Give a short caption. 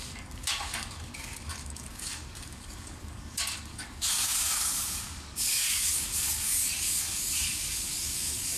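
CB-250X syringe flow packing machine running: a steady low hum under a soft hiss with a few light clicks.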